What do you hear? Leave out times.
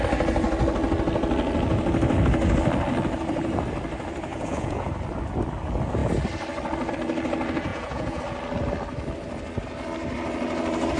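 Steady low mechanical rumble with a steady hum, like an engine running.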